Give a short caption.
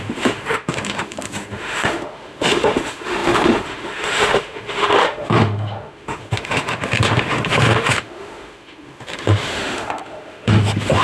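Cardboard boxes being opened and handled: flaps rubbing and scraping, with plastic wrapping crinkling and a couple of dull thumps.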